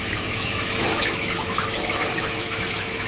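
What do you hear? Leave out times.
Small home-made decoration fountain running, water trickling and dripping steadily into its pool.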